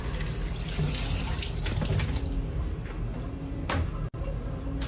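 Wet, splashy liquid sounds with small clicks, dying away about two and a half seconds in, then a single sharp click near the end.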